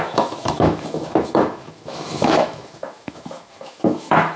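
Cardboard packaging being handled: a rigid box and its sleeve knocked and set down on a wooden table, with the box lid lifted off. There are several sharp taps and knocks, the loudest right at the start, and a longer sliding swish about halfway through.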